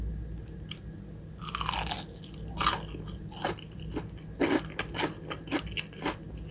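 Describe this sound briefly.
Close-miked biting and chewing of crispy Popeyes fried chicken nuggets.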